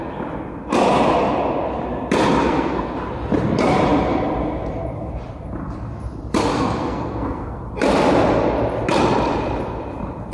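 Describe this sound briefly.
Tennis rally.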